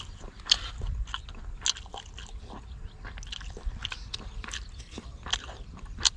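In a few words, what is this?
crunching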